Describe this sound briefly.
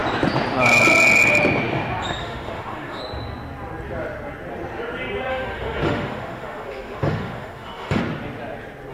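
A basketball bouncing and being dribbled on a gym floor, with sharp knocks at irregular intervals echoing in the large hall, under continual voices of players and spectators.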